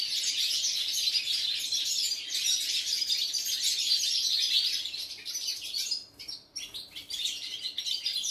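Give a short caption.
A flock of European goldfinches singing and twittering together.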